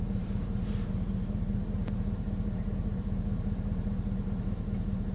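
Vehicle engine idling with a steady low hum, and a faint click about two seconds in.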